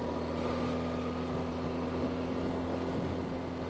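Engine of a small vehicle being ridden, running steadily at an even pitch, heard from on board.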